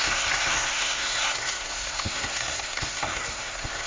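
Tandoori-marinated chicken pieces sizzling in oil in a nonstick frying pan, the hiss easing a little after about a second and a half. Scattered light clicks of metal tongs against the pan run through it as the pieces are lifted out.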